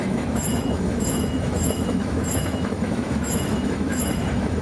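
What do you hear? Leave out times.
A train passing at a level crossing.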